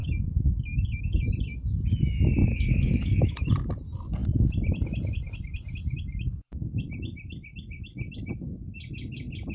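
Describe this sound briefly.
Birds chirping in quick repeated trills, phrase after phrase, over a steady low rumble.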